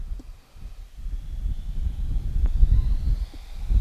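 Wind buffeting the microphone with a gusty low rumble that builds toward the end. Behind it is the faint, thin high whine of a 50 mm electric ducted-fan model jet on 4S power, rising slowly in pitch as it approaches.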